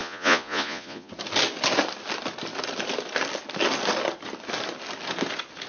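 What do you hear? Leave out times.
Brown paper parcel wrapping being torn off and crumpled by hand around a cardboard box.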